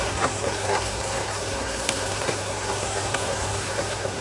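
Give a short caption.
Chopped shallots, garlic and chilli sizzling in oil in a nonstick saucepan, stirred with a plastic spatula that clicks and scrapes against the pan.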